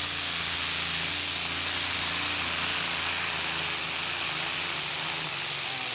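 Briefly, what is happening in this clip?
3.5-tonne Limited-class pulling tractor's engine running at full throttle under load as it drags the weight sled down the track: a loud, steady drone.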